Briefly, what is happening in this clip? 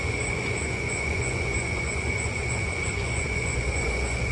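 Fox barking.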